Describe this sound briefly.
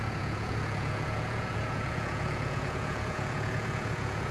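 Case IH Farmall 95C tractor's diesel engine running steadily as its front loader works a manure grapple into a pile and lifts a load.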